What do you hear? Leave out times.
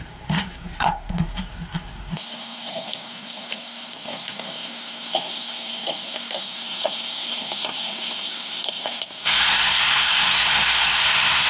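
Kitchen prep clatter: bok choy and its plastic wrap being handled, with scattered sharp taps and clicks.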